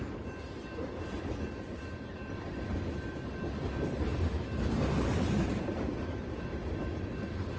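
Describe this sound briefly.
Freight train's tank cars and covered hoppers rolling past at close range: a steady rumble of steel wheels on rail, swelling and easing as the cars go by, with wheels clicking over rail joints and a few sharper clanks.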